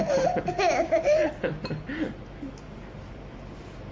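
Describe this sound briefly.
A young child laughing in short bursts.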